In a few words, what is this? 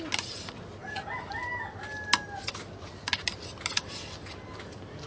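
rooster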